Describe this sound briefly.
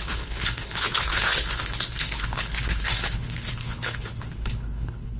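Foil trading-card pack crinkling and tearing as it is opened by hand.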